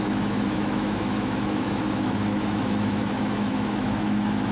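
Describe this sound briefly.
Vintage Berns Air King box fan running on high speed: a steady motor hum with the rush of air from the spinning blade. The fan has only been dusted out, not oiled, and runs on its first start after sitting unused for decades.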